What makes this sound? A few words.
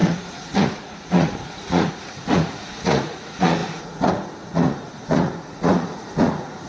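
steam locomotive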